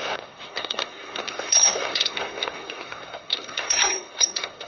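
Ratchet wrench clicking in several short quick runs as the water pump bolts are tightened a little at a time in a crosswise pattern.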